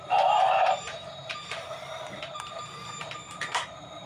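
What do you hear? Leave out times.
Small electric gear motors of toy remote-control excavators whirring as the booms and buckets move.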